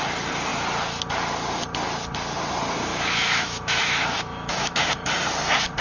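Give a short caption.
Gravity-feed airbrush spraying pearl white paint: a steady hiss of air and paint, broken by short gaps several times.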